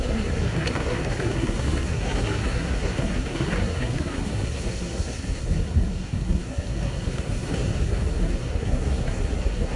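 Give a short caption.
Mountain bike rolling fast downhill on a dirt road: a steady rush of tyre and wind noise.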